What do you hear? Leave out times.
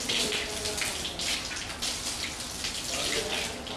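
Water from a garden hose running and splashing over a wet dog's coat and onto a tiled floor, in uneven splashes.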